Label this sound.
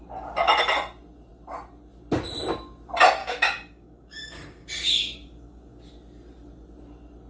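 bird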